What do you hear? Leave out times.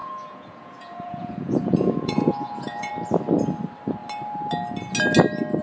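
Metal tube wind chime ringing in the wind.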